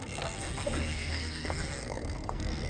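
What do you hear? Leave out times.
Spinning reel working under the load of a large smallmouth bass being played beside the boat.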